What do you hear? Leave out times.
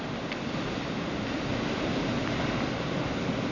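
Sea surf breaking against a rocky shore.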